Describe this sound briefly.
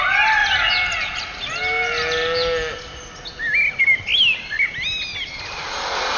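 Birds calling, a run of repeated arching calls with a few quicker, rising chirps.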